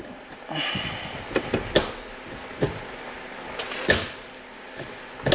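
Newly installed Cliq Tuning short shifter in a 1986 BMW E30 325es being worked through the gears, the lever clunking and clicking into each gate: about half a dozen short knocks spread over a few seconds.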